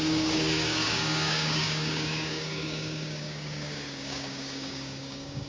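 An outboard boat engine runs steadily at planing speed, under the loud rush of water and wind as the boats cross open water. The sound eases off gradually, and the engine hum drops away just before the end.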